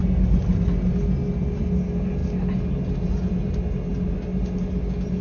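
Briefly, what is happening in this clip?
Steady low drone inside a jet airliner's cabin as it taxis.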